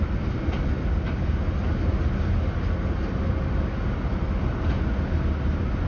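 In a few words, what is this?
bus engine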